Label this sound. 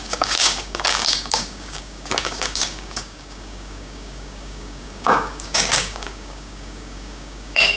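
butter wrapper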